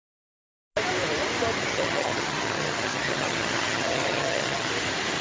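Steady rush of water pouring over a small concrete weir into a stream, starting abruptly about half a second in after silence.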